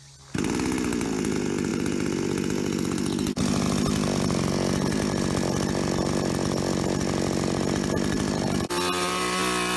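Two-stroke engine of a BSC Power 5800P petrol chainsaw running at speed. It starts faintly and comes in loud just under half a second in, drops out briefly twice, and runs at a steadier, more even note over the last second.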